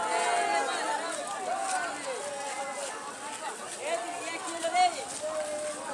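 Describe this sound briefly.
Many children's voices talking and calling out over one another, with no clear words.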